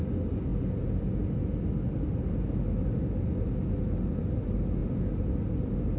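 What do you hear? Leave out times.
Jet airliner cabin noise in flight: a steady low rumble of the engines and rushing air, heard from inside the cabin.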